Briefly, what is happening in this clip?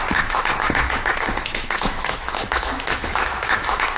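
Audience applause.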